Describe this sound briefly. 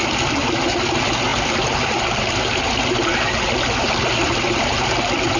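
Koi pond water trickling and running steadily.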